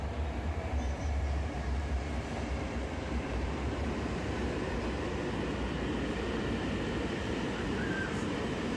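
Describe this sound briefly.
E2 series shinkansen running in alongside the platform, a steady loud rush of wheels and air as the train pulls into the station.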